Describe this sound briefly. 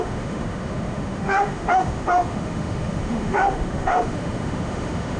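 A dog barking in short runs of two to four barks.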